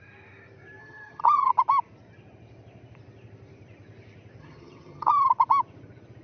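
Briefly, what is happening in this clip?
Caged decoy zebra dove (merbok) cooing.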